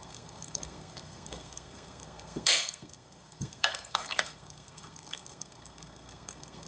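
Metal serving spoon scooping saucy tortellini out of a slow cooker's crock and into a bowl: wet scraping and light clinks of metal on ceramic, with one sharp, loud clink about three seconds in and a few more clinks just after.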